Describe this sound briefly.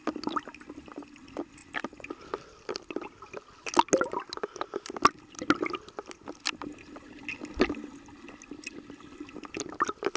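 Pool water sloshing, splashing and bubbling around a camera in a waterproof housing at the water's surface, with many sharp clicks and crackles.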